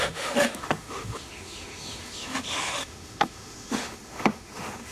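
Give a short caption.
Kitchen knives slicing raw goat offal, lung and heart, on wooden cutting boards: irregular cutting and scraping, with sharp knocks each time a blade strikes the board.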